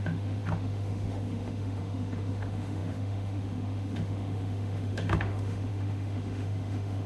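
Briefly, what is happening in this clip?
A wooden spoon stirring beef in a metal cooking pot.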